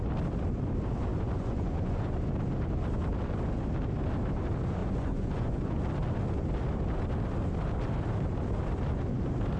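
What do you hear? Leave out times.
Steady wind rush buffeting the helmet-mounted microphone while riding a Zero electric motorcycle at highway speed; the electric drive adds no engine note.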